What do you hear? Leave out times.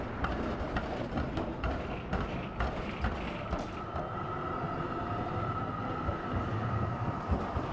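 Electric suburban train running past.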